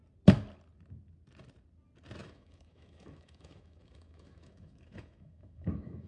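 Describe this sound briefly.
A clear zip-top plastic bag being handled and squeezed close to the microphone: soft scattered crinkles and rustles.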